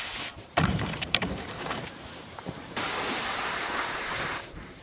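Skis sliding over snow with a hiss of outdoor wind on the microphone, and a few sharp clicks about a second in. The hiss cuts and changes abruptly about three seconds in.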